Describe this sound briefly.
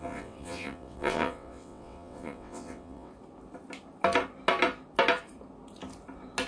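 A fork clinking and scraping against a plate as rice, vegetables and sauce are stirred together, in short irregular clinks, sometimes two or three close together.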